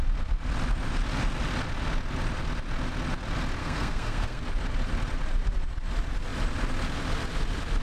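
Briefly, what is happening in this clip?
Diesel tractor engines running steadily, a continuous low rumble.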